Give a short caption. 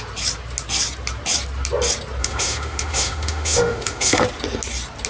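Striker blade scraping a magnesium rod, shaving magnesium onto paper.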